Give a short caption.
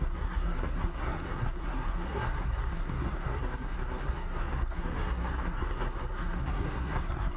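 Steady travel noise from a vehicle on the move: a loud, deep, even rumble and rush that holds the same level throughout, with no distinct events.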